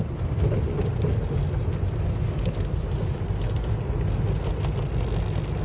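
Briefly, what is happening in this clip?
Car driving, heard from inside the cabin: a steady low rumble of engine and tyres on a wet road.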